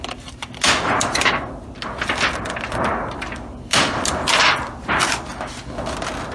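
A DeWalt staple gun firing staples through copper shielding sheet into the wood framing: two loud, sharp snaps about three seconds apart, with smaller clicks and the crinkle of the copper sheet being handled in between.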